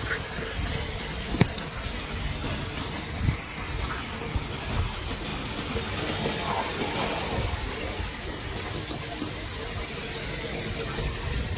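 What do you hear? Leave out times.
Floodwater rushing and pouring through a street storm-drain grate, a steady gushing of water, with a few brief sharp knocks along the way.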